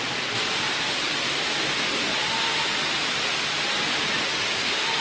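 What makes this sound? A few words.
rushing water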